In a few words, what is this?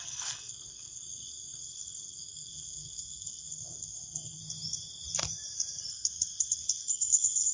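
insects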